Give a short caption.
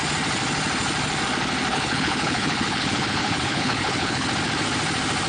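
A 42-inch bandsaw cutting through teak wood, a steady, dense machine noise.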